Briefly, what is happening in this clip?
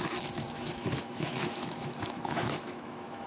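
Packing wrap crinkling and rustling as a boxed ceramic village building is unpacked from its foam cushions.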